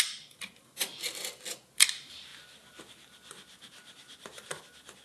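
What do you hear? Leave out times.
Hand woodworking tools on a beech block: metal tools clicking and tapping against the wood and a utility knife scraping as it scores layout lines along a steel rule.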